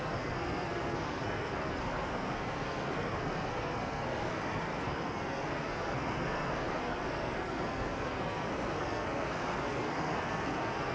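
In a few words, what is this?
water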